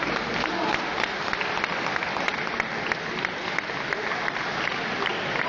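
Scattered applause from a small crowd: separate hand claps, a few each second, over a steady background of crowd noise.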